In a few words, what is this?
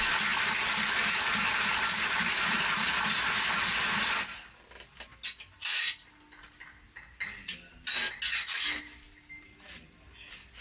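broom-stitching machine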